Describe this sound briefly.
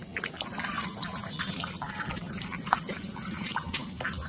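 A metal ladle stirring a creamy liquid with bamboo shoot pieces in an aluminium wok: sloshing, with scattered clicks of the ladle against the pan.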